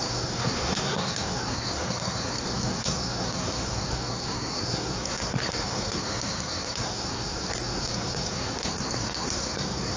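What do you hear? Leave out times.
A steady high chorus of insects trilling in the background.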